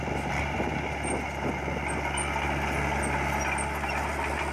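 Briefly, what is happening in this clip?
Komatsu crawler bulldozer's diesel engine running steadily as the dozer pushes and spreads dirt with its blade.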